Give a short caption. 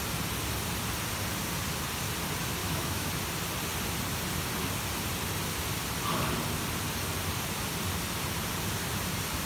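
Steady, even rush of flowing water, unchanging throughout.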